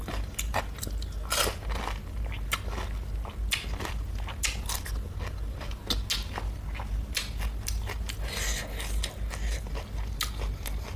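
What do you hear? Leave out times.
Close-up chewing and crunching of pani puri, the crisp hollow puri shells cracking between the teeth in many irregular crunches and clicks.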